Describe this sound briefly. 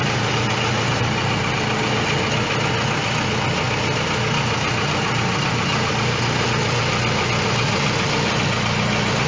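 Case 580L backhoe's Cummins four-cylinder diesel engine idling steadily.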